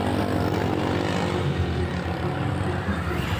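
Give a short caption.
Motor vehicles passing close on the road.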